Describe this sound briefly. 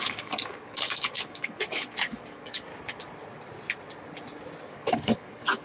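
Hockey trading cards being handled.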